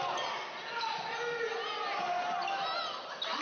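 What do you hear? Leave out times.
Basketball game sounds in a school gym: a ball dribbling and bouncing on the hardwood floor, with players' and spectators' voices echoing around the hall.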